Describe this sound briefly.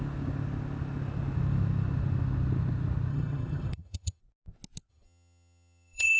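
Honda CBR500R's parallel-twin engine running with wind noise while riding.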